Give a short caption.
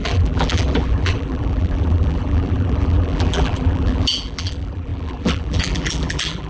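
Hand tools and metal and plastic parts clicking and clanking in scattered, irregular knocks during scooter maintenance work.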